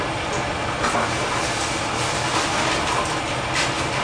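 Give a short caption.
Kitchen sounds of tea being made.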